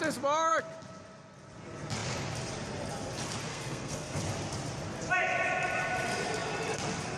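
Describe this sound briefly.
Voices and shouts of players and spectrators in a large echoing sports hall, with a basketball bouncing on the wooden gym floor. A single short, high whistle blast.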